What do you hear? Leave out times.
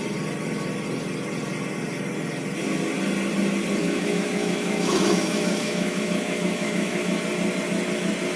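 Small benchtop metal lathe running steadily with its chuck spinning while a boring tool cuts a deeper bearing seat into a fishing reel's rotor nut.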